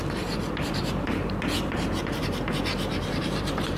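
Chalk writing on a blackboard: a run of short, irregular scratches and taps as a word is written out.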